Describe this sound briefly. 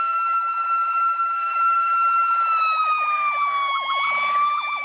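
Fire truck sirens on responding apparatus.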